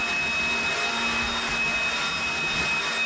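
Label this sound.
leaf blower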